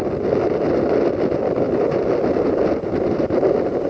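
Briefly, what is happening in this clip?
Container wagons of an intermodal freight train rolling past, giving a steady rumble of wheels on rail.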